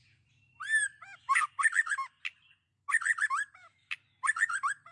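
A young white-rumped shama, just out of its spotted juvenile plumage, singing. It gives three bursts of rapid, sweeping notes, with one sharp single note between the second and third bursts.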